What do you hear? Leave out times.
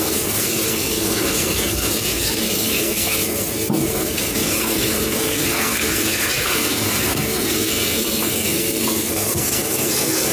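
Water running steadily from a tap while a puppy is bathed.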